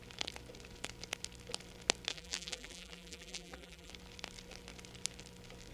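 Wood fire crackling faintly, with scattered sharp ticks and pops at an irregular rate of a few per second.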